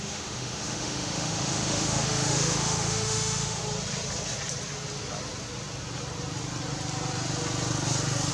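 Engine hum of a motor vehicle running, swelling about one and a half seconds in and again near the end.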